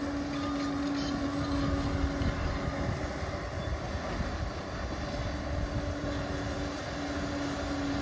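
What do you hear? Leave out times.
Liebherr PR 746 crawler bulldozer working, its diesel engine running steadily under a single steady whine that drops out briefly a few times.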